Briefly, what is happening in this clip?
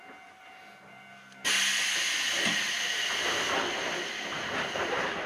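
Iyo Railway 3000 series electric train standing quietly with a faint steady hum.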